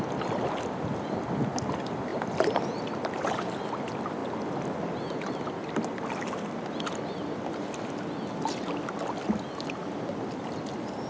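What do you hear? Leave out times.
Kayak being paddled on calm water: a steady wash of water along the hull, with scattered small drips and splashes from the paddle.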